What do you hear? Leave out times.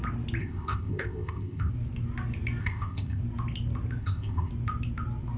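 A faucet dripping into a full bathtub while a bath bomb fizzes in the water. Many small, irregular plinks and pops sound over a steady low hum.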